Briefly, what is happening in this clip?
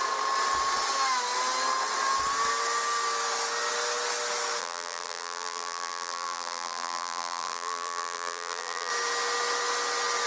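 Dolmar chainsaw cutting into a block of wood. Its motor runs steadily, and the pitch of its whine sags and recovers several times as the chain bites into the cut and is eased off.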